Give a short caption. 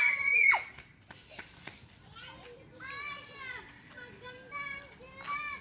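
Children shouting and calling out to each other at play, in repeated bursts of high-pitched voices.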